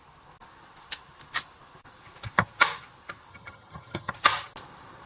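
Light scattered clicks and taps of kitchen utensils, then a knife chopping a chocolate bar on a bamboo cutting board: a few sharp knocks about halfway through and again near the end.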